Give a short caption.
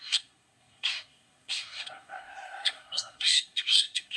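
Long-tailed shrike singing vigorously: a fast, varied run of sharp chips, short whistled notes and trills.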